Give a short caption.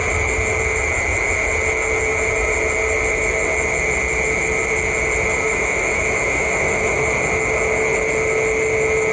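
Distant airliner jet engines running steadily: a hum with a held high whine.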